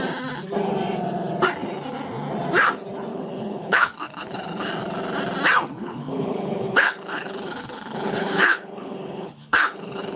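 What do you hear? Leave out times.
Small long-haired dog with its head thrown back, vocalizing without pause.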